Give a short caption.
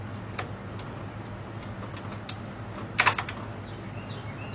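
Hand tools clicking and clinking on metal.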